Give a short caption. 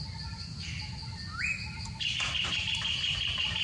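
A steady high insect drone runs throughout.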